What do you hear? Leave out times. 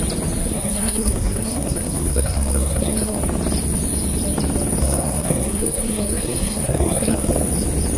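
Crickets trilling steadily in one continuous high-pitched note over faint background noise.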